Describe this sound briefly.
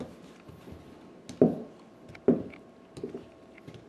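A crawling baby's hands and new shoes knocking and slapping on a hardwood and tile floor.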